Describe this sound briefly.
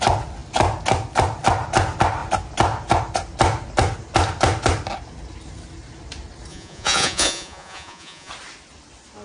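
Chef's knife chopping zucchini on a plastic cutting board.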